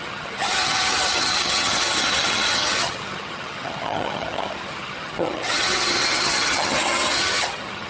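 Cordless drill driving screws into 2x4 lumber: two runs of the motor, the first about two and a half seconds long and the second about two, with a couple of sharp knocks between and after them.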